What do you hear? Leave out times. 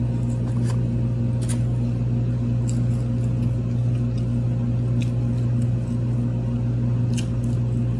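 A steady low hum fills the room with several even tones held constant throughout, and faint scattered clicks and rustles come and go over it.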